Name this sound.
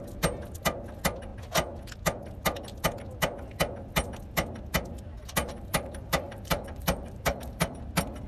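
hammer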